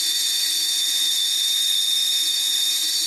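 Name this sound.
milling machine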